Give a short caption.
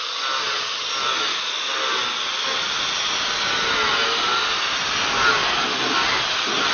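Power sanding of pine planks: an angle grinder fitted with a sanding disc runs steadily with a high whine.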